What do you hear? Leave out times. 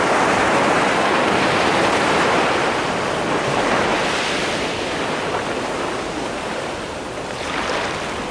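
Ocean surf breaking and washing in, a continuous rush that swells with each breaker and ebbs between them.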